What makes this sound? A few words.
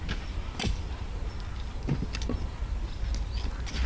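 hand tool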